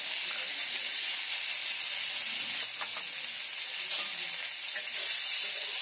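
Taro stalks frying in oil in a metal kadai: a steady, high sizzle that grows louder about five seconds in, with a spatula stirring the pan near the end.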